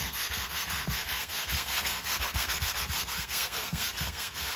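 Wet drywall sponge scrubbing over dried joint compound on a drywall wall in quick, even back-and-forth strokes, several a second: wet sanding to smooth the mud without dust.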